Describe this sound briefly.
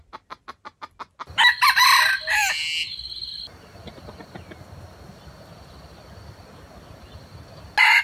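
Roosters crowing.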